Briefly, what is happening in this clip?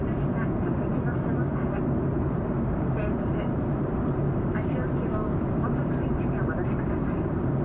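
Steady, loud cabin noise of a Boeing 737-800 in flight, heard from a window seat beside the CFM56 engine: an even rush of airflow and engine noise with a constant low hum, and faint voices in the cabin.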